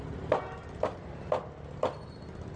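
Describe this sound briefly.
A cleaver chopping roast duck on a thick wooden chopping board: about a dozen sharp chops.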